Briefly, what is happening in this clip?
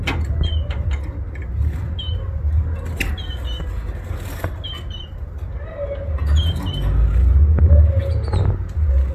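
Young canary fledglings cheeping.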